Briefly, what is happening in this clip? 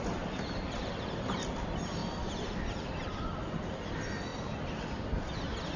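Dawn outdoor ambience: a steady background hiss with many faint, short bird chirps scattered throughout.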